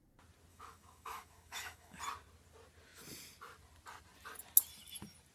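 Dog panting faintly, a run of short breaths about two a second. Near the end come a couple of sharp knocks, as the stick the German Shepherd is carrying catches on the wooden posts of the bridge.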